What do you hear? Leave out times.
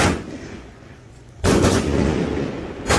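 A 245-shot consumer firework cake firing.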